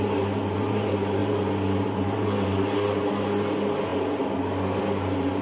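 Portable thermal fogging machine running with a steady, even drone while it puffs insecticide smoke for mosquito control.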